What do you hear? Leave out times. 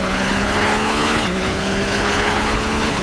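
Motorcycle engines revving hard under acceleration and passing by, in a string of short spliced clips. The pitch climbs through the gears and drops as a bike goes past, and the sound changes abruptly at each cut.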